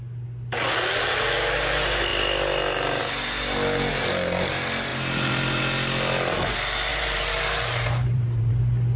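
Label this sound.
jigsaw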